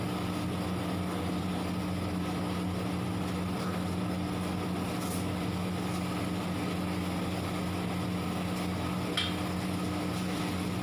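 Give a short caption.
Steady low mechanical hum of kitchen equipment.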